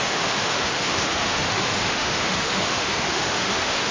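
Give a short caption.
Steady rain falling, a constant even hiss that does not let up.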